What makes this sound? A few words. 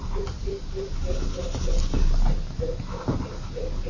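breath, marker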